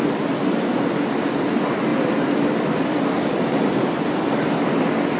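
Inside an R143 subway car running along elevated track: a steady rumble of wheels on rail with a constant hum underneath.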